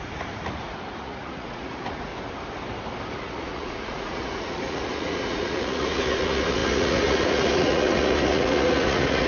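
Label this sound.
freight train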